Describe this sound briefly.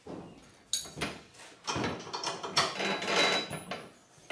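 Nuts and bolts being fitted and tightened on a steel frame. There are two stretches of rapid, even clicking.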